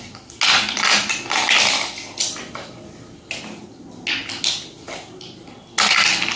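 Large plastic toy building blocks clicking and clattering as they are handled and pressed together, in irregular bursts, busiest about a half to two seconds in and again near the end.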